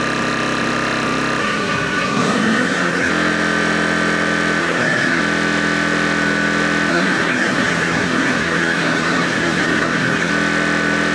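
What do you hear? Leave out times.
Shindaiwa iEG900M-Y inverter generator's engine running steadily.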